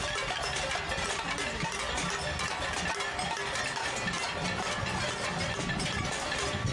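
Many pots and pans being struck by marching protesters in a casserole demonstration: a dense, continuous metallic clatter with no pause.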